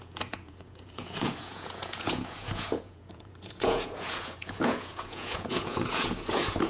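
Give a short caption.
Packing tape on a cardboard box being cut along the seam and torn open, with scratchy rustling, crinkling tape and a few sharp snaps of cardboard.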